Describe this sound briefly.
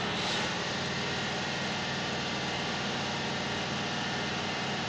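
Tractor diesel engine running steadily while pulling a tillage implement through soil.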